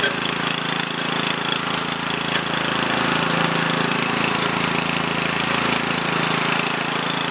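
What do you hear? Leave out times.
Walk-behind brush hog's engine running steadily under load as it mows through tall grass and weeds.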